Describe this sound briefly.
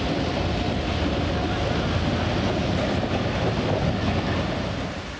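Steady low rumble of street traffic and an approaching tram, with wind buffeting the microphone.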